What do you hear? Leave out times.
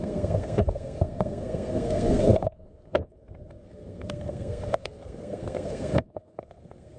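Thunderstorm noise: deep rumbling that swells and fades again and again, several times cutting off abruptly, with wind buffeting the microphone.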